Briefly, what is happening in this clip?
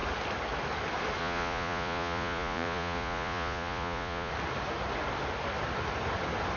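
Boise River, swollen in spring, rushing steadily over a shallow riffle: an even, unbroken churn of moving water.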